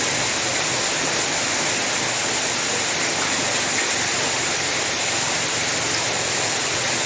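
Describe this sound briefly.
Steady rush and splash of water pouring in a sheet from a stone-wall water feature into a plunge pool whose surface is churning.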